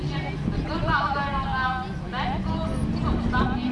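Autograss race cars' engines running and revving as the pack races on a dirt track, with a steady low engine note that rises slightly near the end. Voices are heard over the engines.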